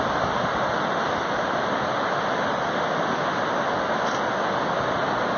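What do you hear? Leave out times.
Steady rush of ocean surf breaking along a rocky shore.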